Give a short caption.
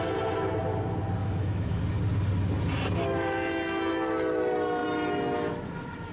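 Norfolk Southern diesel locomotive's air horn sounding two long blasts as the train approaches.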